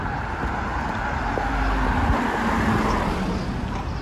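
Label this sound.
road traffic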